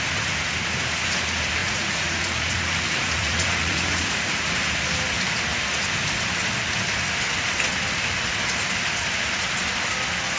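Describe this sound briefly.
Steady rain falling on banana leaves and the ground: an even hiss with scattered sharper drop ticks.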